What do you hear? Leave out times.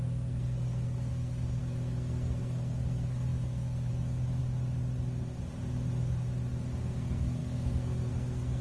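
Twin piston engines and propellers of a Piper PA-31 Navajo in flight, heard from inside the cockpit as a steady, loud drone.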